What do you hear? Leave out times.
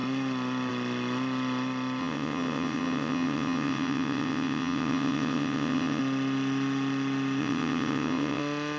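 Portable fire pump engine running steadily.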